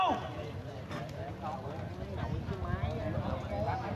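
A man's loud shout in the first half-second, its pitch rising then falling, then overlapping voices of spectators and players chatting.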